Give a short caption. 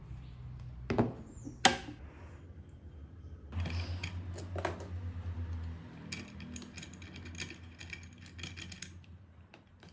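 Workbench handling noises as parts and tools are picked up, set down and clamped.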